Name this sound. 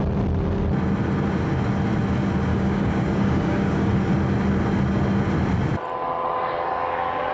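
car engine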